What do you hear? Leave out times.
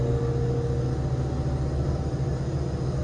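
A New Flyer D35LFR transit bus driving, heard from inside the cabin.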